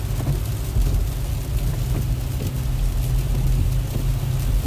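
Heavy rain falling on a car, heard from inside the cabin, over the car's steady low rumble.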